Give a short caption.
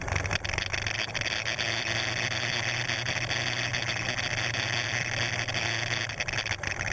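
Kymco 250 sport quad's engine running steadily at low speed along a rough grass track.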